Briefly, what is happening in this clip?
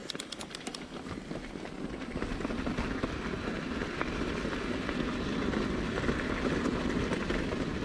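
Mountain bike rolling over a rough, stony trail: continuous crunching tyre noise and crackly rattling of the bike.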